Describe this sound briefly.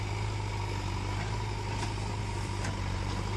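JCB 3DX backhoe loader's diesel engine running at a steady speed with a deep, even drone.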